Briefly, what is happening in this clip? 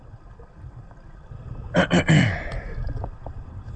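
Underwater gurgling from a scuba diver's bubbles, picked up through the camera housing.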